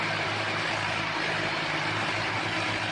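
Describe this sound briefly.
Two Sonalika tractors' diesel engines running hard under heavy load, pulling against each other in a tug-of-war. A steady, loud engine drone that barely changes.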